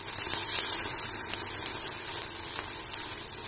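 Stuffed sago-and-potato appe frying in ghee in a non-stick appe pan: a steady, soft sizzle, with a few faint clicks as the balls are turned over.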